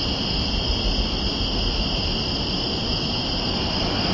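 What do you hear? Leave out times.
Crickets chorusing steadily, several high pitches at once.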